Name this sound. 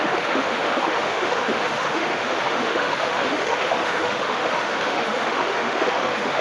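stream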